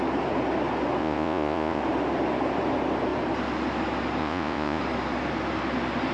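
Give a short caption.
Steady rushing cabin noise inside a Boeing 757-200 airliner: the even roar of airflow and engines heard from a passenger seat, with no distinct events.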